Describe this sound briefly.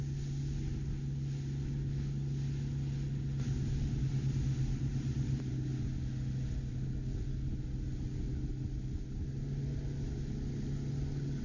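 Outboard motor running steadily as the boat cruises, a constant low drone over the rush of water and wind.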